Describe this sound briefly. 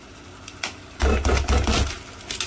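Wooden spoon stirring an onion, tomato and spice sauté in a nonstick pan, with scattered knocks over a faint sizzle.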